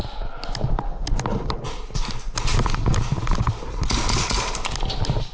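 Airsoft gunfire: irregular sharp cracks and snaps, with a quick run of several about four seconds in.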